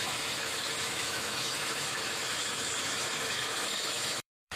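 Beef pasanday rolls bubbling and sizzling in oil and the meat and onion juices they have released in a kadai, a faint steady hiss over high heat as the liquid is cooked off; the sound drops out for a moment near the end.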